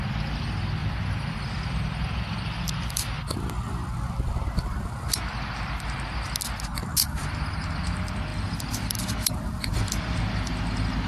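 Low, steady rumble of CN diesel locomotives (an SD70M-2 leading) approaching in the distance, growing slightly louder near the end, with a few sharp clicks along the way.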